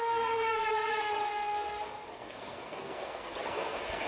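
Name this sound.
train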